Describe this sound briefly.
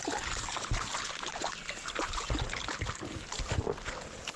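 A hooked brook trout splashing at the surface of a shallow creek as it is played in and landed in a net.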